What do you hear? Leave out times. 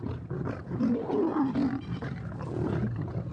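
A pride of lions snarling and growling as they squabble over a zebra kill, fighting each other for a place at the carcass.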